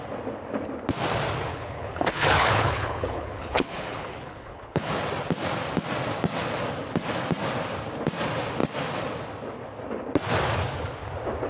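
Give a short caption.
Aerial firework shells bursting in rapid, irregular succession.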